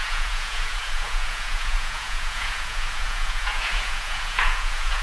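Room tone of a lecture hall recording: a steady hiss with a low hum underneath, and a couple of faint brief sounds about three and a half and four and a half seconds in.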